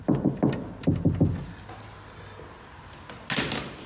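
Knuckles knocking on the bare inner sheet-metal panel of a 2019 Seat Leon FR door, at a spot already covered by a factory damping pad: two quick sets of three short knocks in the first second and a half. About three and a half seconds in, a brief rustling scrape.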